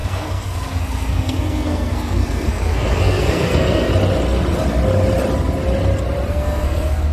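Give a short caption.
A heavy truck's diesel engine running: a steady low rumble, with a higher engine note that slowly rises and falls.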